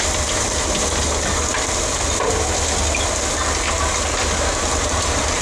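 A pickup truck burning, fully engulfed: the fire gives a steady rushing crackle with sharp pops, three louder cracks in the first two and a half seconds.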